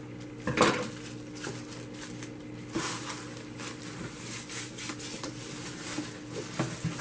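Paper wrapping rustling and crinkling as a rolled purse strap is cut free with scissors and unwrapped, with scattered small clicks and clinks; the loudest comes about half a second in.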